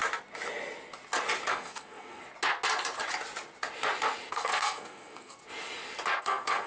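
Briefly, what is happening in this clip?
Aluminium foil takeaway container crinkling and clicking in the hands as olive oil is rubbed around its inside with the fingers to grease it: a run of irregular sharp crackles and taps.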